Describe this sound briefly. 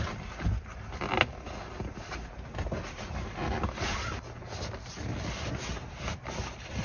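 Camo seat cover being pulled and worked over a truck seat: quiet, irregular rustling and scraping of the cover against the seat, with an occasional sharper knock.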